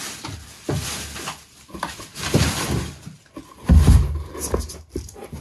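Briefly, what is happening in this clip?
A small kitten scrambling across the floor and into a cardboard box: quick paw patter, scratching and rustling against the cardboard.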